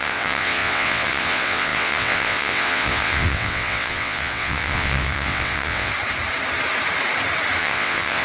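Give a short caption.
Torrential rain pouring steadily onto sheet-metal roofs in a dense, even hiss.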